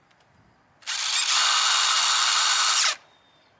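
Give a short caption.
Cordless drill driving a screw into white ash poles to fasten a trellis rail.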